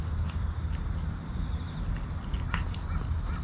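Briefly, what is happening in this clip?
A cat eating wet food from a stainless steel tray, with faint chewing clicks, over a steady low rumble and a constant high insect drone.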